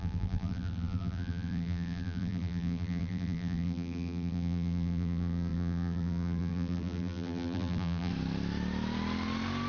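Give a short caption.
Honda CX650 Turbo's turbocharged V-twin revving on a dynamometer.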